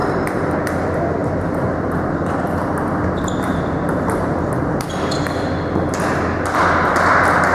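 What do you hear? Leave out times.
Table tennis balls clicking and pinging on tables and bats, scattered sharp ticks, some with a brief high ring, over steady sports-hall background noise.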